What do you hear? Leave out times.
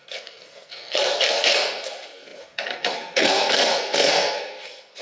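Cordless impact driver hammering bolts into a dirt bike's subframe in short rattling bursts, about three in a row, as the bolts bind and won't line up.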